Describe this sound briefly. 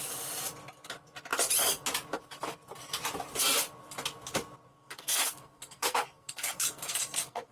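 DeWalt cordless driver run in short, irregular bursts, backing out the top mounting screws that hold an over-the-range microwave to the cabinet.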